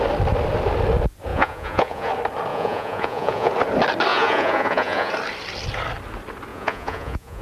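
Skateboard wheels rolling on asphalt, with sharp clacks and knocks of the board, plus a steady hiss of outdoor noise. The sound drops out briefly twice.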